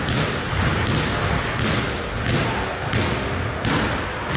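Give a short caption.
Two basketballs dribbled at once on a hardwood gym floor.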